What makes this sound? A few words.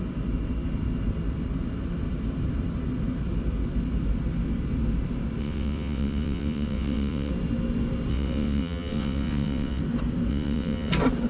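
van engine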